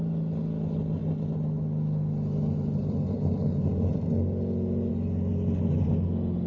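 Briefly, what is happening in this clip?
Two cars accelerating hard side by side in a street race, a C6 Corvette with an LS3 V8 among them, heard from inside one car.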